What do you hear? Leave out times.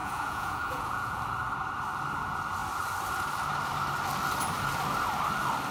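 Fire truck siren sounding steadily.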